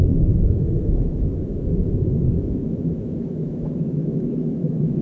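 Wind buffeting the camera's microphone: a steady, uneven low rumble with no clear tone.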